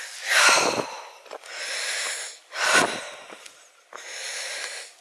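A walker breathing hard close to the microphone: about five loud breaths in and out, each a rush of air.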